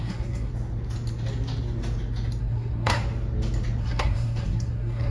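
Scattered clicks of a computer mouse and keyboard, the loudest about three seconds in, over a steady low hum.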